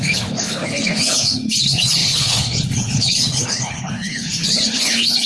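Caged songbirds chirping and warbling over one another in many quick high phrases, over a low steady murmur.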